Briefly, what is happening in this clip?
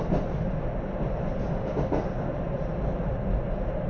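Local train running along the line, heard from inside the carriage.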